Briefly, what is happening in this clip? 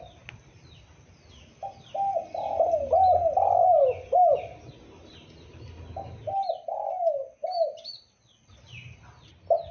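Spotted dove (tekukur) cooing in repeated phrases of several coos each, about eight phrases separated by short pauses. Faint high chirps of small birds run behind it.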